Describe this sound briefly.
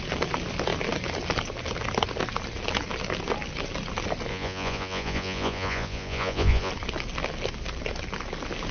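Rain falling, a steady hiss sprinkled with many small drop hits.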